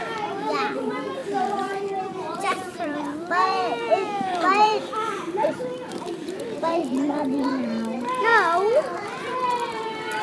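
Young children chattering, their high voices rising and falling in pitch with no clear words.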